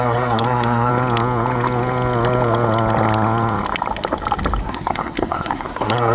Povojné, Horný Tisovník, Slovensko - Minerálny prameň
Underwater recording of "Horny Tisovnik" mineral spring.